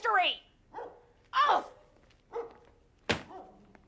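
A dog barking a few times off and on, each bark short and falling in pitch, with one sharp knock about three seconds in.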